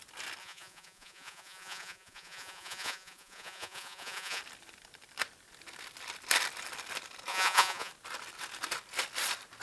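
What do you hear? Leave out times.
Thin clear plastic bags around phone cases crinkling and rustling as they are handled and pulled open, in irregular bursts.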